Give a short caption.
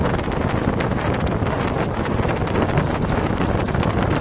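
Wind buffeting the microphone while riding in a moving vehicle, over steady road and engine noise, with many small rattles and knocks.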